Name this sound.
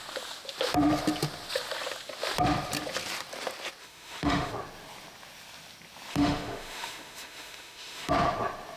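wood strikes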